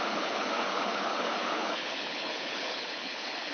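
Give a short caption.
Orenda OTF-3 industrial gas turbine, an aeroderivative of the Orenda Type 14 turbojet burning gaseous propane, running steadily at speed, the display reading about 7,000 rpm.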